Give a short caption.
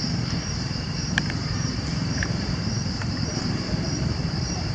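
Steady high-pitched chorus of insects.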